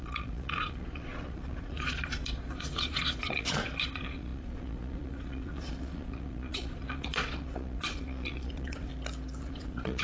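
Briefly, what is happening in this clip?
Bichon Frise puppies crunching and chewing dry treats that they dig out of treat toys, with scattered sharp clicks and knocks of the toys.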